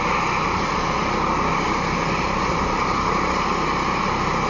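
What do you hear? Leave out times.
Airbus H145 helicopter running on the ground with its rotors turning: a steady turbine whine.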